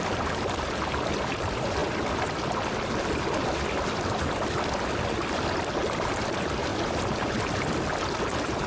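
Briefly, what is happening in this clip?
Mountain stream's small cascade pouring between boulders into a rock pool: a steady, unbroken rush of water.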